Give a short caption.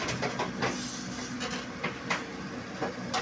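Komatsu PC75UU mini excavator crawling down the steel deck and ramp of a self-loader truck.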